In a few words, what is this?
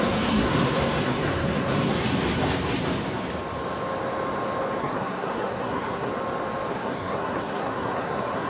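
freight train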